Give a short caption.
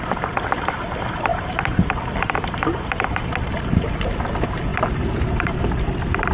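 Underwater ambience picked up by a submerged camera: a faint steady hiss with scattered sharp clicks.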